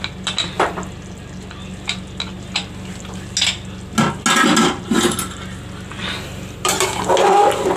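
Metal clinks and knocks from an aluminium pressure cooker and its lid as the lid is lifted off the pot: scattered light clicks at first, then louder clatter about four seconds in and again near the end.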